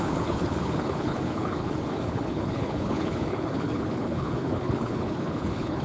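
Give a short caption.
Motorised outrigger fishing boats running their engines through rough, breaking surf: a steady mix of engine noise, surging waves and wind, with a few brief knocks.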